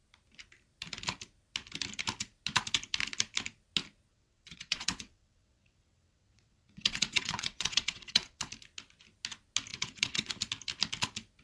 Sound effects > Objects / House appliances
Keyboard typing 01
I typed on my Logitech MK370 keyboard at my desk. Desk is made from pressed wood with plastic cover on top. - Quality: bit of reverb from the lack of sound-proofing.